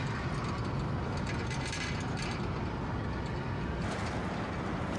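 Steady low outdoor rumble of road traffic, with a few faint crackles.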